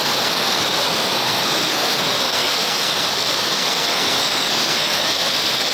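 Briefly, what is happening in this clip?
Shallow, rocky river rushing and splashing over stones and through small rapids: a steady, even rush of running water.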